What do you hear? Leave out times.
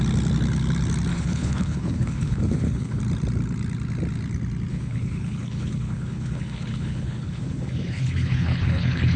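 Light propeller planes' piston engines running: first a close aircraft taxiing.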